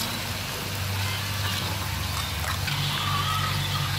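Metal spoon stirring ground spices and water in a terracotta bowl, with faint scrapes and clicks against the clay, over a steady low background hum.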